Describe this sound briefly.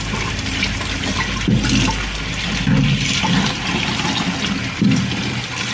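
Whole mushrooms dropped with dull knocks into a stainless steel sink, and a plastic bag crinkling.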